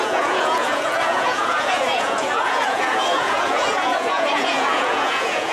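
Crowd chatter: many people talking over one another at a steady level, with no single voice standing out.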